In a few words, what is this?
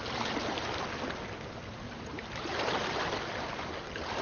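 ocean waves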